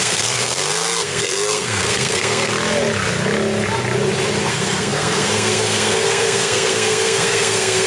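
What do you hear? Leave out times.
ATV engine held at high revs while driving through deep mud.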